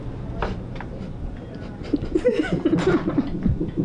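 A hospital room door's lever handle clicks as the door is pushed open, then people laugh and murmur briefly, starting about two seconds in.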